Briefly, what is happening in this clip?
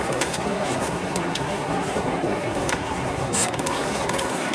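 Cabin noise of a moving vehicle.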